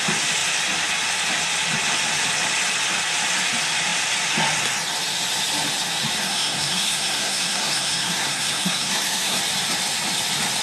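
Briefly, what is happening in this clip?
Steady hiss of escaping steam from standing and slow-moving steam locomotives.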